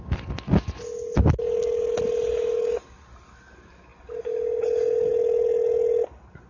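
Telephone line clicking as an outgoing call connects, then the ringback tone sounding twice: a steady low tone about two seconds long, a short gap, then the same tone again while the call rings unanswered.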